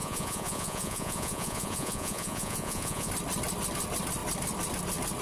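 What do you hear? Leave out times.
Vintage vertical single-cylinder stationary engine with twin flywheels running steadily.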